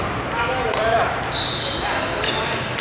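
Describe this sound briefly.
Badminton rally.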